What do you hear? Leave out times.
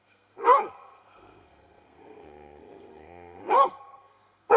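Short dog barks, one or two at a time, about a dozen spread through the stretch, standing in for the costumed dog character's speech.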